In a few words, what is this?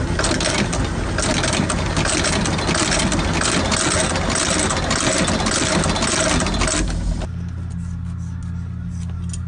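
stitching machine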